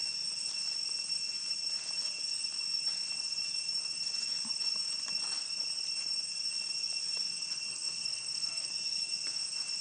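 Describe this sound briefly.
Insects droning in a steady, high-pitched whine that holds on two pitches without a break.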